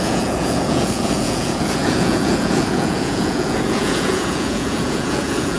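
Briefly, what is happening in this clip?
Handheld butane blowtorches burning with a steady rushing hiss as they brown cheese slices on a tray of burgers.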